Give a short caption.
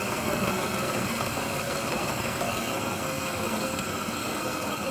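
Mainline model GWR 5600 class 0-6-0 tank locomotive running on a rolling road: its small electric motor and gears whir steadily, with the wheels turning on the rollers.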